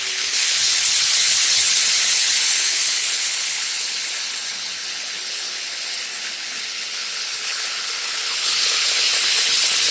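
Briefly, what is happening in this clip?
Model Shinkansen trains running around a model railway layout: a hissing rush of motor and wheel-on-rail noise that swells and fades several times as trains pass close.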